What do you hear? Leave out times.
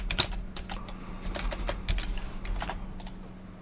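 Computer keyboard being typed on.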